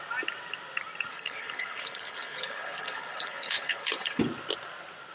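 Indoor volleyball match play: short, sharp ball contacts and clicks over faint arena background noise, with a cluster of louder hits near four seconds, the heaviest about four seconds in.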